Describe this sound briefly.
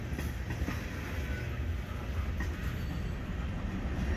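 Freight cars rolling past close by.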